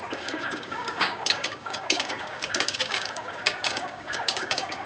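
Irregular light metallic clicks and taps, several a second, as a spanner is fitted onto a nut on a bolt and turned to tighten it.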